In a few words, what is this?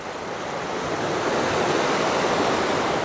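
ocean surf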